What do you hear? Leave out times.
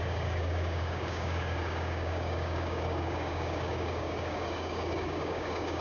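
VIA Rail passenger train passing.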